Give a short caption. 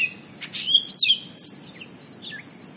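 Many birds chirping and calling in short, quick notes throughout, over a steady high-pitched insect drone.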